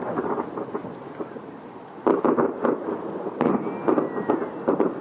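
Aerial fireworks bursting, with two loud bangs about two and three and a half seconds in among dense crackling.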